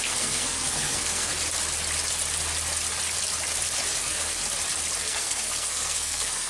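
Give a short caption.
Water pouring from a hose into a full plastic basin and overflowing its rim onto a board: steady splashing and running water.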